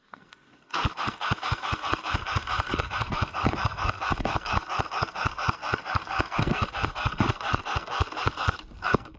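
Airsoft rifle firing full-auto in one long burst of rapid, even shots, starting about half a second in and stopping near the end, about eight seconds later.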